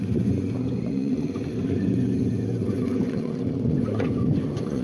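Boat motor running steadily at a constant pitch, with a few light knocks on board.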